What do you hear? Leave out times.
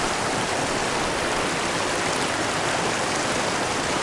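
Small mountain creek running shallow over rocks and riffles, a steady rushing of water.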